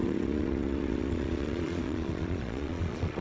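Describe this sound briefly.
A car engine running at a steady speed.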